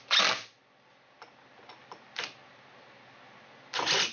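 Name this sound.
drill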